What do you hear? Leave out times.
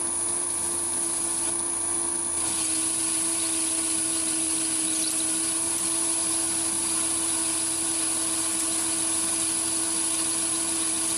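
Small metalworking lathe running with a steady motor hum and high whine while a turning tool takes a light facing cut across the shoulder of a spinning metal backplate.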